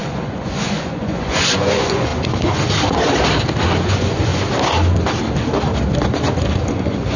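Handling noise: scattered light clicks and brief scrapes and rustles as a metal satellite-dish mounting bracket and its bolts are handled against the dish and a cardboard box, with the sharpest clicks in the middle of the stretch.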